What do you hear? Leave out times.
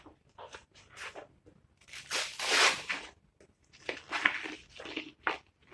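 Large, heavy wallpaper samples in a sample book being turned by hand, rustling and crackling in a series of short swishes.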